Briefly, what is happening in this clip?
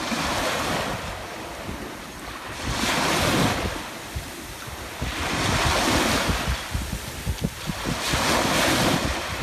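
Small ocean waves washing up over sand and draining back.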